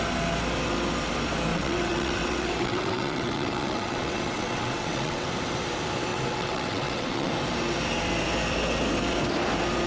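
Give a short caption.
Crawler excavator diesel engine running while the machine is moved on a lowboy trailer.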